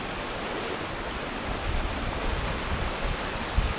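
Steady rushing, splashing water noise, with a few low thumps in the second half.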